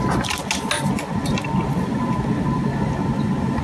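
Several short clicks and rustles from handling automotive wiring-harness wires and a loose terminal pin, bunched in the first second or so. They sit over a steady low mechanical hum with a faint high tone.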